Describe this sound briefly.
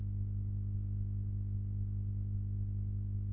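Steady low electrical mains hum, unchanging throughout.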